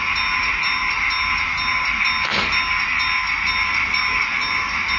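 Model railway level crossing warning bell ringing with evenly repeated strokes while the crossing closes and its barriers come down. A single sharp click about two and a half seconds in.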